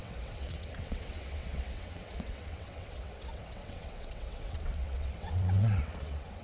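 Dogs play-wrestling in snow: faint scuffling over a low wind rumble, with a short, low dog vocalisation about five and a half seconds in.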